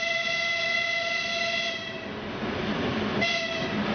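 A 2TE116 diesel locomotive sounding its horn: one long blast of about two seconds, then a short one about a second later, over the rumble of the locomotive and its train rolling past.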